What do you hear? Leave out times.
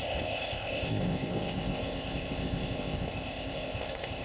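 Wind rumbling on a bicycle-mounted camera's microphone while the bike rattles over a rough dirt road, with tyre noise and scattered knocks.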